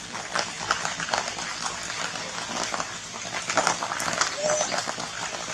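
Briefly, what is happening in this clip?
People's voices talking in the background over a continuous outdoor hubbub.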